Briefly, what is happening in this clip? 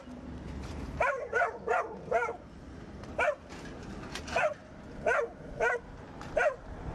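A frightened dog crying and yelping over and over in short, high cries, often several in quick succession: distress cries of a dog caught in a net.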